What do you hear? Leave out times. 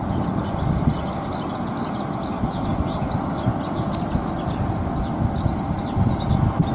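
Many birds chirping in quick, overlapping calls over a low, steady outdoor background rumble.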